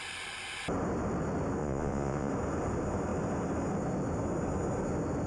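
Steady low rumble of jet engine and airflow inside a fighter jet's cockpit. About half a second in, it abruptly replaces a thinner, higher hiss.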